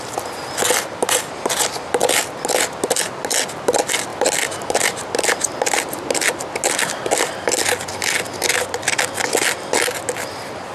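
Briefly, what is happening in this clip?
A wooden stick scraping and grinding inside the charred, burnt-out hollow of a log bowl, clearing out the charcoal. It makes rapid, rough scratching strokes in two busy spells with a sparser stretch in between.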